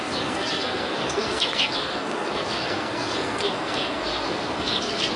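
Small birds chirping and twittering, many short quick calls in irregular succession, over a steady background hiss.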